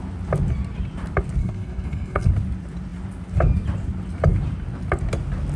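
A series of sharp, hard knocks, about one a second, over a low steady hum.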